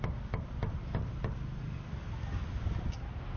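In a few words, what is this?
cleaver chopping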